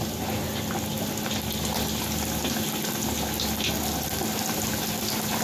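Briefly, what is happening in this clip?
Breaded risoles deep-frying in hot oil in a wok.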